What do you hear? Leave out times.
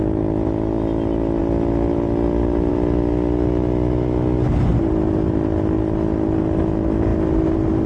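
KTM RC 200's single-cylinder engine through an aftermarket SC Project exhaust, accelerating up through the gears.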